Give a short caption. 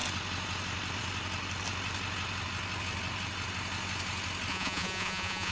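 A vehicle engine idling steadily, a low, even hum that does not change.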